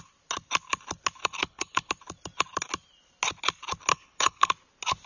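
Metal pestle pounding garlic in a small metal mortar: quick, ringing metal-on-metal strikes about four to five a second, with a brief pause about three seconds in before the pounding resumes.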